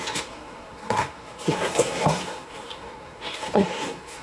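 Light clicks and knocks of the plastic pieces of a multi-device charging stand being handled and fitted together: a few scattered taps, the sharpest one near the end.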